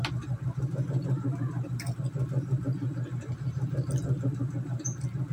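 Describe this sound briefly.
Steady low hum of a running motor, with a few faint clicks and taps as chicken is torn apart by hand over a plate.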